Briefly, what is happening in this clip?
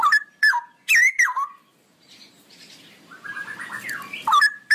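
Straw-headed bulbul (cucak rowo) singing.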